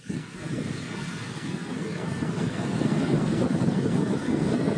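A vehicle running steadily with engine and road noise, heard from on board. The noise builds over the first few seconds, then holds.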